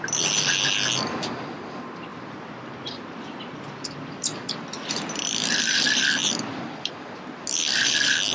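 Fixed-spool reel on a feeder rod being wound in three short spells of about a second each, with pauses between.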